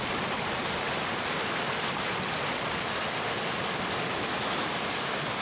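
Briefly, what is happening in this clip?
Sea surf washing in among large boulders on a rocky shore.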